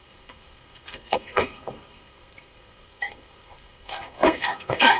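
Large knife slicing through a rack of smoked pork ribs and knocking on a wooden cutting board: a few soft clicks, then a louder cluster of sharp knocks near the end.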